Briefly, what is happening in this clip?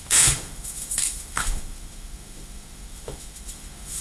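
Felt-tip pen rubbing on paper in short scratchy strokes while colouring in, with a few sharp clicks and taps.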